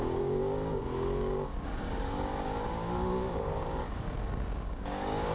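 Ducati DesertX's 937 cc desmodromic L-twin engine accelerating on the road, its note rising through the gears and dropping at upshifts, from second to third about two seconds in and again about five seconds in.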